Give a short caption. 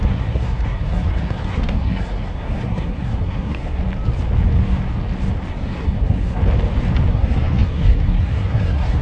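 Wind buffeting the microphone of a camera riding on a moving bicycle: a steady low rumble with light crackling.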